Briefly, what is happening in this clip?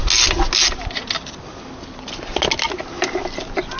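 Three short rasping bursts of a ratchet turning the hollow socket on a front strut's top nut.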